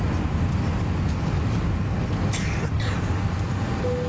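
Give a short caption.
Steady cabin noise inside a climbing Airbus A380: a deep, even rumble of the engines and rushing air.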